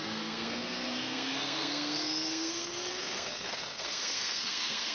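A car engine accelerating hard, its note stepping up over the first second as if through gear changes and then climbing steadily. A high whine rises with it, then drops away about four seconds in, like a car passing by.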